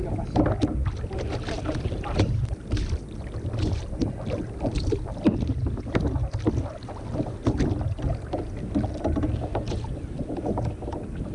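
Wind buffeting the camera microphone, with irregular knocks and water splashes as a large corvina is lifted out of the water and handled against a plastic sit-on-top kayak.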